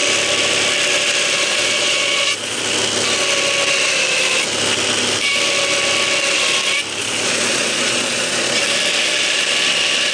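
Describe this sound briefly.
Belt grinder running, with a small steel part held against the moving abrasive belt. The motor's whine sags in pitch each time the work is pressed in, over a steady grinding hiss, with a couple of brief breaks.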